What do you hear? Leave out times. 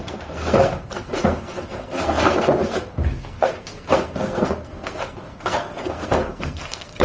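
Handling noises.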